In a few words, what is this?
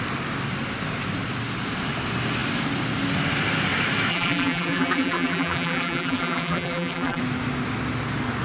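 emergency siren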